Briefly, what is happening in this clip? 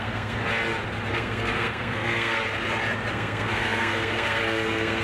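Old self-propelled forage harvester at work, picking up windrowed grass and blowing chopped forage through its spout into a truck driving alongside: a steady, loud mix of engine hum and machinery noise.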